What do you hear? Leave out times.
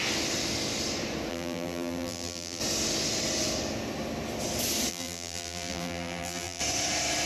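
Spindle motor of a CNC plasma table's drilling head running with a steady whine while the bit drills into steel plate, with a rasping cutting noise that comes and goes.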